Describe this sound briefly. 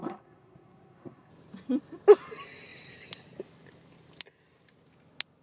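Handling and rustling noise inside a car.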